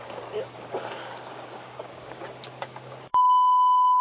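Strong wind buffeting the microphone, with a few brief voice fragments. A little over three seconds in, a loud steady test-tone beep starts abruptly.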